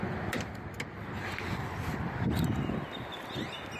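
Car noise: a steady low rumble that fades after about three seconds. A sharp click comes about half a second in and a low thump about two and a half seconds in.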